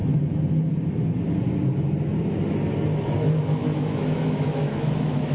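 A pack of crate-engine dirt modified race cars running hard together under green, their engines blending into one steady, continuous drone.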